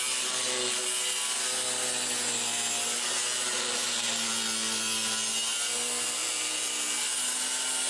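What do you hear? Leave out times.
Handheld electric angle grinder running continuously and cutting, its motor pitch wavering as the load changes.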